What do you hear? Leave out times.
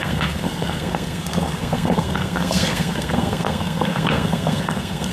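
Spicy skate stew bubbling at a steady boil in a stainless steel pot.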